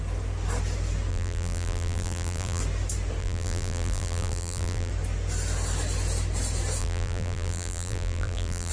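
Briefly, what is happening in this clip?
Graphite pencil scratching faintly on sketchbook paper in short, irregular shading strokes, over a low steady hum.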